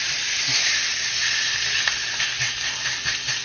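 Pork chops sizzling in a cast iron skillet: a steady hiss of frying fat, with a scatter of light crackles and clicks in the second half.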